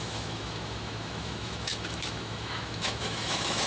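Cardboard box and plastic packing wrap being handled: a few sharp crackles about two and three seconds in, then a louder stretch of crinkling rustle near the end, over a steady low hum.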